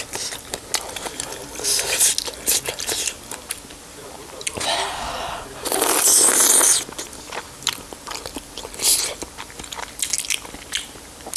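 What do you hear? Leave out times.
Close-miked eating: irregular crunching bites and chewing.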